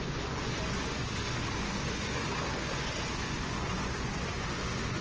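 Engines of historic racing cars running at low speed as the cars roll slowly into the paddock, a steady rumble.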